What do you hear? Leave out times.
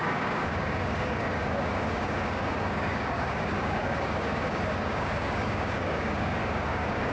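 Steady mechanical drone of fire apparatus engines running at a working fire.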